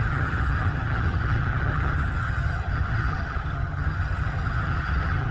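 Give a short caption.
Wind buffeting the microphone of a camera riding a penny board downhill at speed, over the steady roll of the board's small wheels on asphalt.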